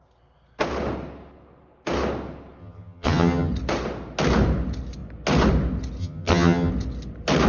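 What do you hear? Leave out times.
A string of 12-gauge shotgun shots firing 3-inch slugs, each a sharp blast with a long echoing tail in an indoor range.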